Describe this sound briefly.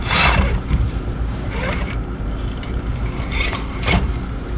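Axial SCX10 RC crawler's electric motor and geared drivetrain running at crawling speed with a high steady whine as the truck climbs over rock.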